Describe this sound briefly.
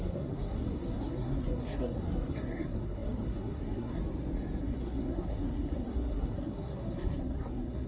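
Steady road and engine noise inside the cabin of a moving car.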